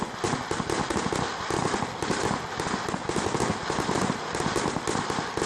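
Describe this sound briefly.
Fireworks display: aerial shells bursting in a dense, rapid stream of bangs and crackling.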